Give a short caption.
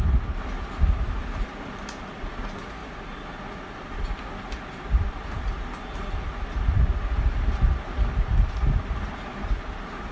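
Handling noise as a plastic word-game board is held and moved right at the phone's microphone: irregular low rumbles and bumps over a steady hiss, with a few faint clicks as plastic letter tiles are fitted into the board.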